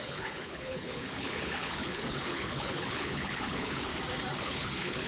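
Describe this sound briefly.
AFX HO slot cars running laps on a plastic four-lane track: a steady whir from their small electric motors and the cars riding in the slots.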